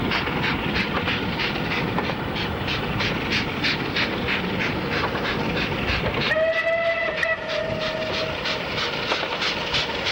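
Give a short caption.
Unrebuilt Bulleid Battle of Britain class three-cylinder 4-6-2 steam locomotive working hard with a train, with a rapid run of exhaust beats.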